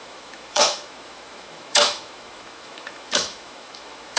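Four sharp clicks, spaced roughly a second apart.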